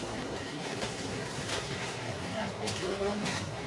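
Inside a small shop: low, indistinct voices, several short sharp handling noises, and a steady low hum underneath.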